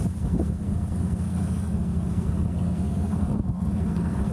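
Engine of a large cabin motorboat running as it passes close by: a steady low drone that grows slightly louder, with wind on the microphone.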